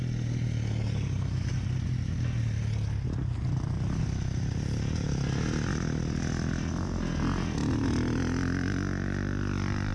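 Dirt bike engine idling steadily close by, while another motocross bike passes on the track about halfway through, revving up and down.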